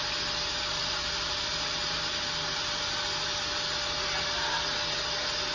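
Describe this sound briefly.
Steady mechanical hum and hiss of room equipment.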